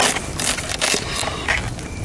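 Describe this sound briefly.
Large knife chopping fresh celery on a wooden board.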